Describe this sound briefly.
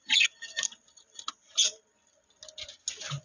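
Budgerigars feeding at a seed dish: a string of short, scattered chirps and pecking sounds.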